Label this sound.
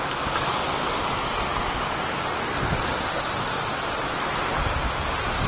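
waves and wind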